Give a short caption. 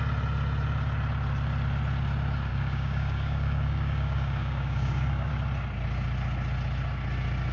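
Engine of a John Deere loader tractor running as the machine drives across rough grass.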